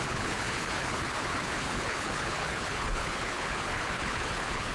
Kalenica, Góry Sowie - forest ambience, wind in high trees
Góry Sowie, Owl mountains, Eulengebirge, forest ambience, sound of the wind
(Sony PCM D50, DPA4060)
powiat dzierżoniowski, dolnośląskie, RP